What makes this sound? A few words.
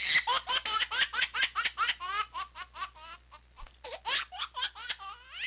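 laughter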